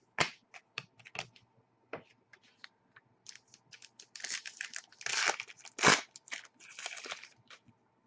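Cardboard trading cards being handled and sorted by hand: a string of light snaps and clicks, with a denser stretch of sliding and rustling cardboard in the middle.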